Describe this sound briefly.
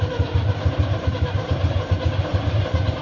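Class 04 diesel shunter's Gardner eight-cylinder engine running with a regular low beat, just started from cold after months standing unused.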